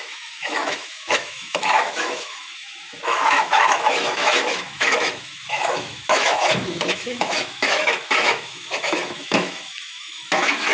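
Metal spoon stirring and scraping thick wheat-flour halwa around a metal frying pan in irregular strokes, with a sharp knock of the spoon against the pan near the end.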